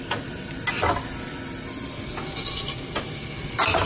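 A few short, light clicks and taps scattered through, the sharpest pair near the end, as whole spice seeds (mustard seed, onion seeds) are added to oil in cooking pots.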